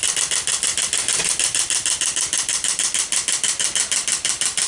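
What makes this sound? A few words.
wind-up toy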